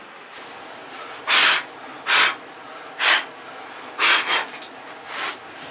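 Gloved hands brushing dust off a wooden board and a stone slab: about six short rushing strokes, roughly one a second.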